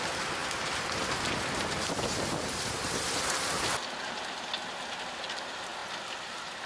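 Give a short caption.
A house and cars burning in a wildfire: a steady rush of flames with scattered crackles and pops.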